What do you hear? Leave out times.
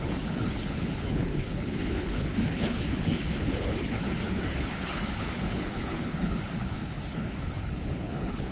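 Wind rumbling on the microphone over surf, with the engine of a cabin fishing boat running at speed through the inlet mixed into the steady noise.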